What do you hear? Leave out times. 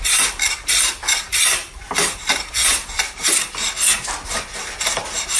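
Small wooden hand plane cutting along the edge of a board in quick, repeated back-and-forth strokes, each stroke a rasping swish as the blade takes off a shaving.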